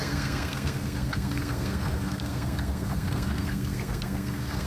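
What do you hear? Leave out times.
Water washing along the hull of a small wooden sailboat under way, with wind buffeting the microphone, a steady low hum and scattered light splashes.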